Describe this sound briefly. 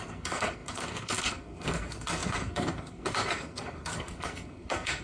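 Metal spoon stirring crab pieces in a stainless steel pot.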